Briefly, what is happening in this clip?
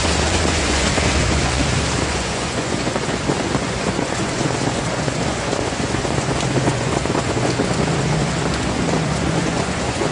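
Heavy rain falling steadily on a wet brick-paved street, a dense even hiss of rain on hard surfaces.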